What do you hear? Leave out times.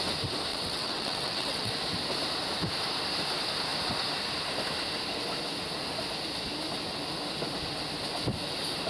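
Running noise of a four-car KiHa 40/KiHa 54 diesel railcar train heard from inside the car: a steady rumble and hiss of wheels on rail, with a few sharp clicks from the track.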